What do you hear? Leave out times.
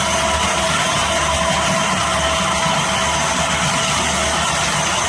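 HO scale model freight train of gondolas running on the layout track: a steady mechanical clatter of small wheels on rail that eases slightly as the last cars pass.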